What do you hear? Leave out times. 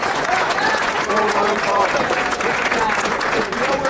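Crowd of supporters clapping and cheering.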